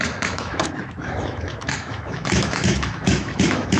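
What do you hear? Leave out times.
Paintball markers firing.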